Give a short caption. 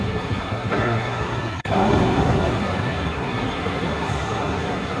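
Steady rumble and hiss of a large transit hall.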